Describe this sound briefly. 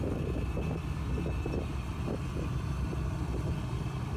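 Tracked rice combine harvester running steadily under load as it cuts and threshes rice, its engine hum mixed with rough mechanical noise.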